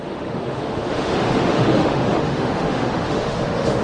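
Sea surf washing on a beach, mixed with wind: a steady rushing that swells about a second in.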